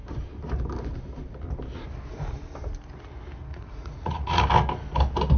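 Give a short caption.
Hand screwdriver driving the screws that hold a shower valve's chrome escutcheon plate to the wall.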